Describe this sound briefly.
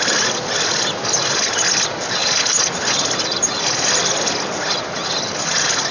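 Common blackbird nestlings begging.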